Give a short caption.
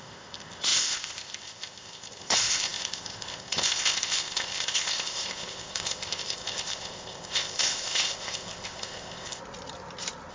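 A series of sharp cracks and knocks at irregular intervals.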